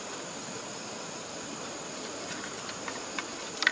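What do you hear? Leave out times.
Insects droning in one steady high pitch over the even hiss of a stream, with scattered sharp clicks and knocks from handwork at camp.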